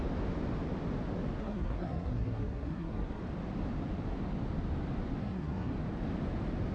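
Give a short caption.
Surf washing onto a sandy beach, a steady rush of waves, with wind rumbling on the microphone.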